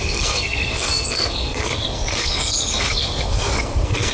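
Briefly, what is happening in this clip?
Forest birds calling with quick trills and chirps, over a series of short, sharp, noisy puffs and rustles.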